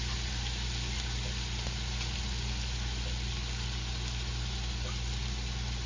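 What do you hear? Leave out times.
Marinated goat chops shallow-frying in oil on an iron tawa over a medium gas flame: a steady sizzle with faint scattered crackles, over a steady low hum.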